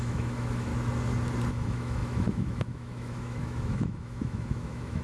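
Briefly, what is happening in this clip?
Engine running at a steady idle: an unchanging low hum, with a few faint clicks on top.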